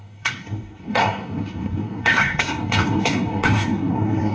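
Metal slotted spoon clinking and scraping against a small steel bowl as ground mustard paste is knocked off into the pan: scattered sharp clinks, coming quickest around two to three and a half seconds in, over a low steady hum.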